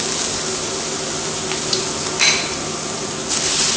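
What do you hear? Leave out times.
Finely chopped garlic sizzling in hot oil in a nonstick frying pan as it is stirred with a silicone spatula.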